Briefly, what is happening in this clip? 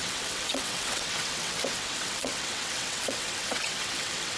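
Pork sizzling on a large iron griddle.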